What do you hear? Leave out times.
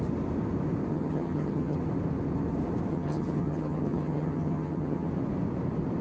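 Steady cabin noise inside an Airbus A320-family airliner in cruise: engine and airflow noise, heaviest in the low range and even in level.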